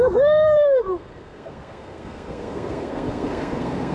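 A loud shouted call lasting about a second, rising and then held, then ocean surf washing on the shore with wind buffeting the microphone, slowly growing louder.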